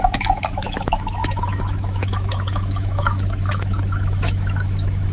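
Liquid pouring and trickling into a vessel, with scattered small clicks and knocks, over a steady low hum.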